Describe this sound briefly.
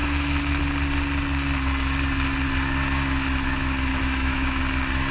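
Ducati Hypermotard 821 SP's 821 cc L-twin running at speed through a Termignoni full-race exhaust.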